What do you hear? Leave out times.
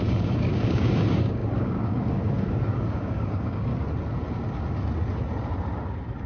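Automatic tunnel car wash heard from inside the car cabin: a steady low rumble of the wash machinery.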